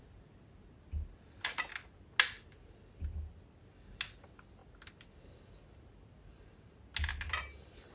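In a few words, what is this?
object handling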